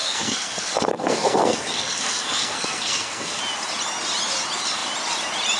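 Open-air ambience with many small birds chirping throughout. About half a second in, a short loud cluster of several sharp calls stands out above it.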